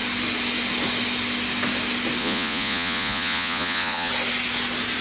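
Hypertherm Powermax85 plasma cutter cutting through 10 mm steel plate: a steady, even hiss of the arc and air jet, with a low hum beneath.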